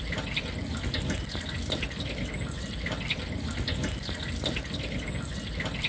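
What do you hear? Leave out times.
Water dripping and trickling from drip-irrigation emitters onto potting soil: many small, irregular drips over a low steady rumble.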